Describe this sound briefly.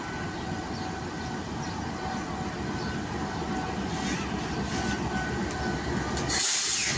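GE U20C (GEU-20) diesel-electric locomotive pulling an express passenger train away from the station, its engine running and growing steadily louder as it approaches.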